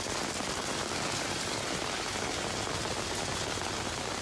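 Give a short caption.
Heavy rain with hail falling on wet pavement.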